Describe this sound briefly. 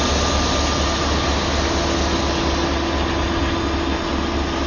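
Norfolk Southern diesel locomotives, EMD SD40-2s following GE Dash 9-40CWs, rolling slowly past close by with their engines running in a steady heavy drone.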